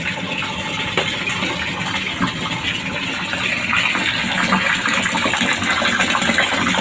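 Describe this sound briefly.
Running water, a steady rushing pour like a tap filling a basin, with a couple of small knocks.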